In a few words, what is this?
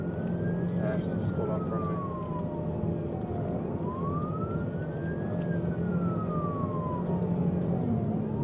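police siren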